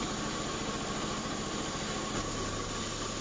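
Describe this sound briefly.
Large vertical band sawmill running steadily, its motor and blade making an even machine noise with a steady high whine.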